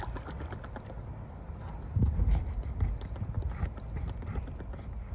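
Beavers chewing and moving sticks at the rim of a metal stock-tank pool: a quick run of small crisp clicks near the start, a loud low thump about two seconds in, then a few softer knocks.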